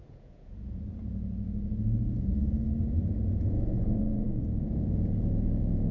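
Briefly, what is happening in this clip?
Ford F-150's 5.0 V8 through a Flowmaster 50 HD Delta Flow muffler, heard inside the cab: a low idle rumble.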